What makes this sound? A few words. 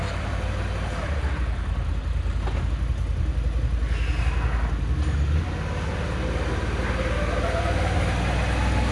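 ATV engine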